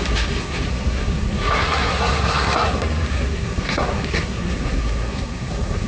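Handling noise from the old leather-covered wooden dagger scabbard being moved and rubbed on a wooden workbench: a scraping rustle about one and a half seconds in and a few light taps, over a low steady hum.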